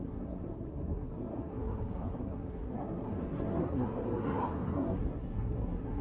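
A steady, low rumbling noise like wind, with faint thin whistling tones about four seconds in.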